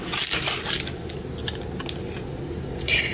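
A few short crinkling rustles and faint clicks of handling over a low steady room hum, the longest crinkle near the end from the foil wrapper of a coffee brew pod being picked up.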